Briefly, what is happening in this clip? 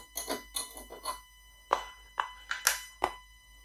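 Sugar being spooned and tipped from a plastic container into the stainless steel bowl of a Bosch Cookit kitchen machine.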